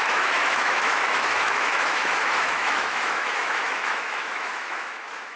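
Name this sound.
applause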